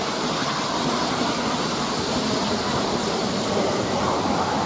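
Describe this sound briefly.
Steam locomotive 46233 'Duchess of Sutherland', an LMS Coronation Class, coasting through the station with its safety valves blowing off. A London Midland electric multiple unit pulls in along the platform at the same time.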